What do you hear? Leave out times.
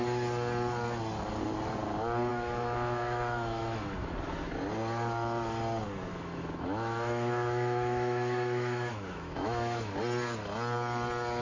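Dirt bike engine being ridden on and off the throttle, its pitch climbing, holding and dropping back about half a dozen times.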